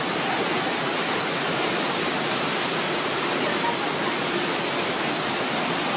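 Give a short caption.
Loud, steady rushing of a muddy floodwater torrent.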